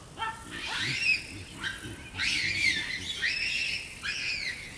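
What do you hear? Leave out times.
Wild birds calling in African savanna.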